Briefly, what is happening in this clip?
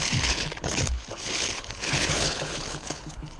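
Newspaper masking and tape being pulled off car windows, crumpled, and stuffed into a black plastic trash bag: continuous, irregular paper crinkling and plastic bag rustling.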